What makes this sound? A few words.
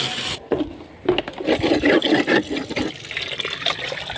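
water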